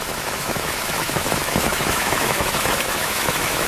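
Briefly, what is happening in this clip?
Heavy rain falling steadily on a waterlogged yard and its puddles.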